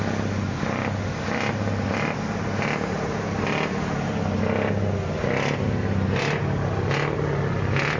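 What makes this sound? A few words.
truck engine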